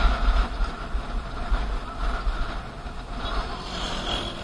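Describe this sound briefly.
Wind buffeting the microphone of a camera on a moving bicycle, an uneven low rumble, over steady road and traffic noise.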